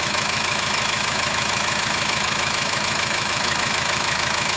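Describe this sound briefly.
Subaru Forester's 2.0-litre turbo-diesel boxer engine (EE20) idling steadily with the bonnet open.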